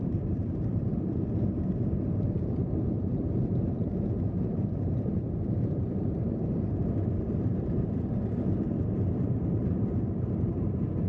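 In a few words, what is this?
vehicle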